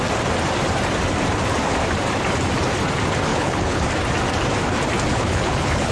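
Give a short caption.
Heavy rain falling steadily: a dense, even hiss of rain with many small drop impacts.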